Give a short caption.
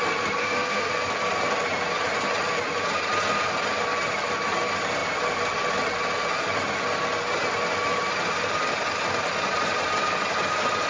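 Built-in conical burr grinder of a Breville/Sage Barista Express espresso machine running, grinding coffee beans into the portafilter with a steady motor whine.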